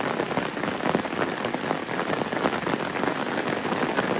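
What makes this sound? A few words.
rain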